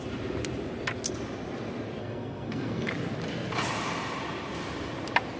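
A few sharp clicks of a carrom striker hitting coins on a carrom board, the loudest a little past four and a half seconds in, over steady low background noise.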